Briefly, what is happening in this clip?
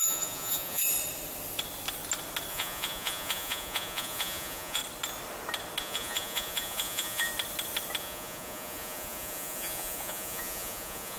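Steel rollers and spacer bushes clinking and ringing against each other and the steel shafts as they are handled during roll forming machine assembly.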